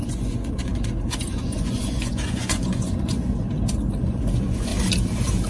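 Steady low hum inside a car, with faint clicks and smacks of someone chewing a bite of chili hot dog.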